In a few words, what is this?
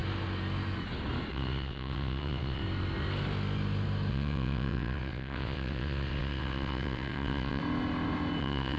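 ATV engine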